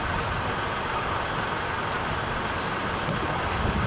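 Engine of the heavy equipment lifting the rooftop air conditioner running steadily, with a couple of light knocks as the boxed unit is handled on the bus roof.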